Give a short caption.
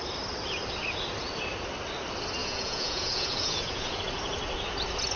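Outdoor ambience of small birds chirping over a steady hiss.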